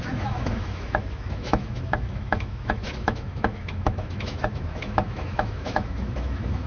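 Meat cleaver chopping roast meat on a wooden chopping block: a steady run of sharp knocks, about two to three a second.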